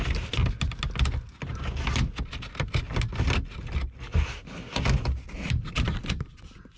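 Irregular rustling, scraping and clicks as a pleated windscreen cab blind is drawn across on its rail, mixed with fingers rubbing and knocking on the handheld camera close to the microphone.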